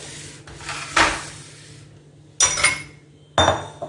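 Kitchenware handled on a stone countertop: three knocks and clatters, the loudest a little over a second in, as the tray of ingredient bowls is moved aside and a glass mixing bowl is set down. The last knock has a brief glassy ring.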